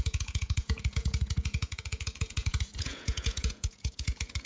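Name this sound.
soda can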